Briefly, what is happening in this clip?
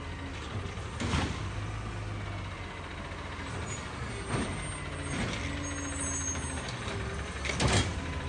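Automated side-loader garbage truck with a custom Bridgeport split body working the curb: its diesel engine runs steadily while the side arm grabs, lifts and dumps carts, with repeated clanks and bangs of carts and the arm and hisses from the air brakes as it stops and moves on.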